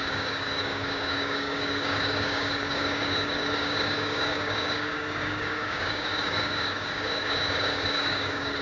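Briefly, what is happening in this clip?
Car driving at highway speed: steady tyre and engine noise with a low drone, and a faint high whine that comes and goes.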